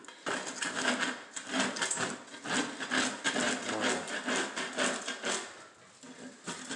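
Scraper knife rasping peeling paint off a textured plaster ceiling in repeated strokes, about two or three a second, with a short lull about five and a half seconds in.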